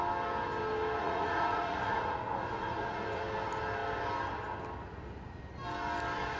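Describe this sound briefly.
Norfolk Southern diesel freight locomotive's multi-chime horn sounding in long blasts as the train approaches.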